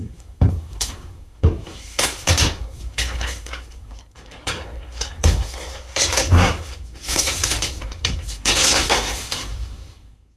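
Irregular clicks, knocks and rustling of objects being handled at close range, with two sharper knocks about 1.5 and 5.5 seconds in.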